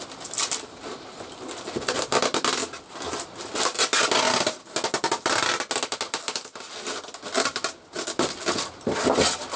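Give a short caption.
Adhesive tape being pulled off the roll and rubbed down onto foam pipe-insulation sections to join them, in irregular scraping and crackling bursts with short quieter gaps.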